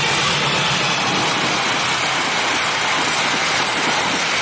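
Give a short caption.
Diesel-hauled passenger train approaching and passing at speed.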